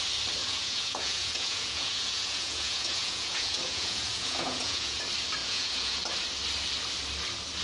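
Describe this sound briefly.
Raw chicken pieces frying with onions in hot oil in a metal kadai.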